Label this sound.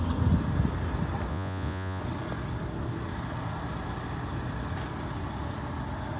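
bus engine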